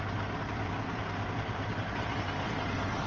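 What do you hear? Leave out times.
A large truck's engine idling steadily: a constant low hum under an even rushing noise, with no change in speed.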